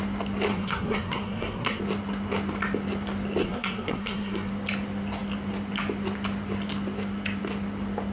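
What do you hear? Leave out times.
A person eating close to the microphone.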